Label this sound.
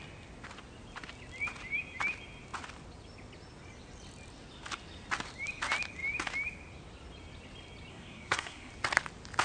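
bird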